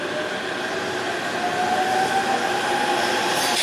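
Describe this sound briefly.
Musashino Line electric commuter train pulling out along the platform, with its wheels rumbling. The whine of its traction motors rises slowly in pitch as the train gathers speed, and the sound grows louder.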